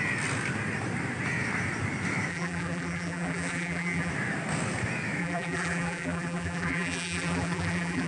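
Crows cawing over and over, about one or two calls a second, with a louder caw about six and a half seconds in, over a low steady rumble.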